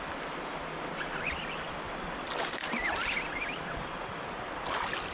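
Steady rush of wind and water around a fishing kayak, broken twice by a brief burst of clicks and chirps, once about halfway through and again near the end.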